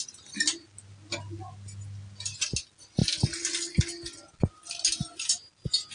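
Hand-held metal lemon squeezer pressing lemon halves over a steel mixer-grinder jar: scattered clicks and knocks of metal on metal, the loudest a sharp knock about four and a half seconds in.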